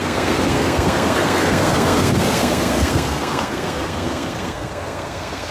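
Mediterranean sea waves washing on the shore, a steady surf hiss that swells about one and a half seconds in and then eases off.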